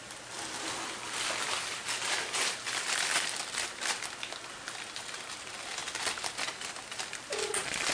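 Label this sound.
rustling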